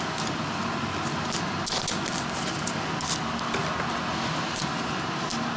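Trading cards being handled: a few light clicks and rustles of card stock over a faint steady hiss, the loudest about one and a half seconds in.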